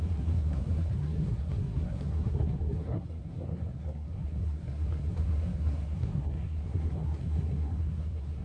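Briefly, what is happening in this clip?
Motorcycle engine idling close by: a loud, steady low rumble.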